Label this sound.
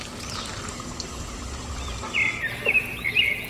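deep frying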